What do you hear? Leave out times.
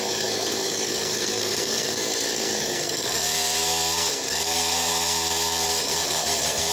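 Bicycle-mounted two-stroke chainsaw engine running loudly.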